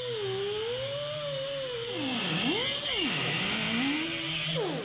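Pneumatic cutoff wheel (a "muffler cutter") slicing through the steel quarter panel: a whine that wavers in pitch and sags sharply twice in the middle as the wheel is pressed into the metal, over a cutting hiss that stops shortly before the end.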